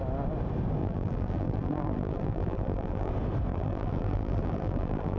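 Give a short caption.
Wind noise and a motorcycle engine running while riding along a road, picked up by an action camera's built-in microphone as a loud, steady rumble.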